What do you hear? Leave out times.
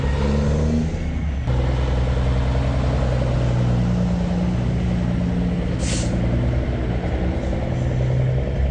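Big-rig diesel engines running as semi trucks roll slowly past.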